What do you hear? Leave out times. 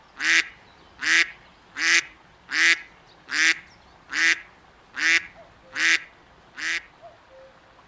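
A flock of waterfowl calling together in a dense chorus.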